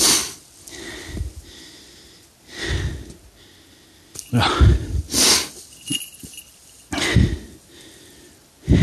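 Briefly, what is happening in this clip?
A person breathing hard close to the microphone.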